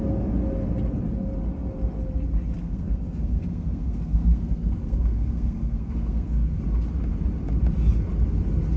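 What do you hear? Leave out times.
Cabin noise of an Airbus A321neo rolling out on the runway after landing.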